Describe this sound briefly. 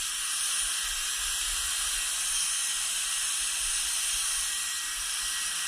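HVLP spray gun hissing steadily as it atomises Plasti Dip onto a truck's body panels, with a low hum underneath.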